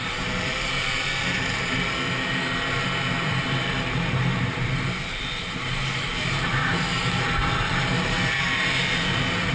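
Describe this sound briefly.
Peugeot Fox 49cc two-stroke moped engine running hard at race speed, heard onboard.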